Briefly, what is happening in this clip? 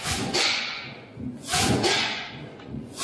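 1923 Crossley OE228 diesel engine running slowly just after its first start.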